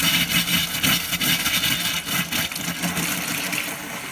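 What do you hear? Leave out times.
Hot water tap running into a sink basin, splashing over a hand held under the stream.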